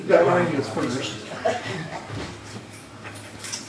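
A person's voice, short and unintelligible, in the first second or so, followed by faint clicks and rustling.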